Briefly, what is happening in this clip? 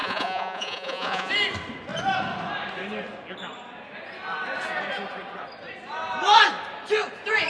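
Dodgeball play in a large, echoing gym: rubber dodgeballs thrown, smacking and bouncing on the hardwood floor, with players shouting and calling out.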